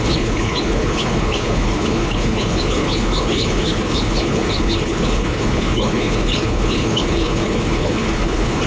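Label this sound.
chick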